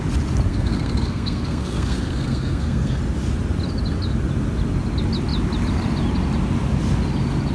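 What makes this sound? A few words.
ambient noise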